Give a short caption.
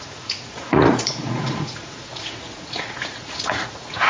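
Close-up chewing of soft chicken nuggets: scattered wet mouth clicks and smacks.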